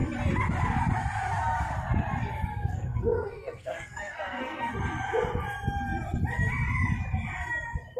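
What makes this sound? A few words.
rooster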